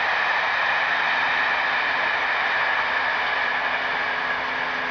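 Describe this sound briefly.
Diesel passenger train running past at a distance: a steady rush of wheel and engine noise that slowly fades as it draws away.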